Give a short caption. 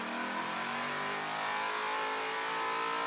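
598-cubic-inch big-block V8 racing engine running on an engine dynamometer. It is held at high revs, climbs further.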